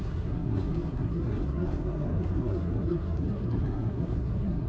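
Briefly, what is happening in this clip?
Steady low drone inside a jet airliner's cabin on the ground just after landing, the engines at idle and the cabin air running, with a steady hum.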